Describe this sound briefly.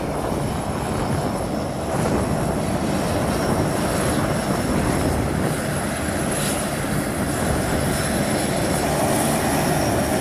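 Turboprop engines of a line of C-130 Hercules transports taxiing, led by a C-130J Super Hercules with six-bladed propellers.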